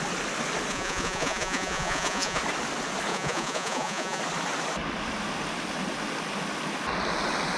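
Steady rushing of a stream, an even hiss of flowing water whose tone shifts abruptly twice, about five and seven seconds in.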